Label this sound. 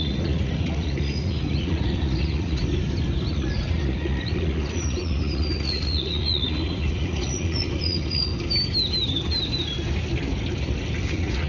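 bird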